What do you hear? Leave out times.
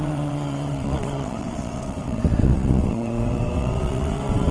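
Motorcycle engine heard from the rider's seat over wind noise, its note easing slowly down in pitch.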